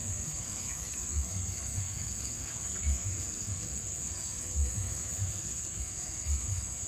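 Steady high-pitched drone of insects, with low dull thumps about once a second.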